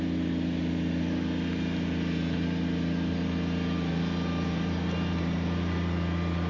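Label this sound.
tractor engine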